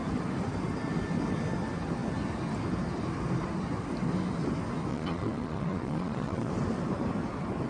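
Steady low rumble of an amphibious tour bus's engine as it cruises through the water, mixed with wind on the microphone.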